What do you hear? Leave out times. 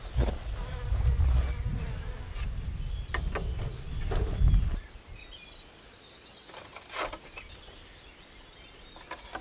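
Insects buzzing, with scattered light clicks and taps.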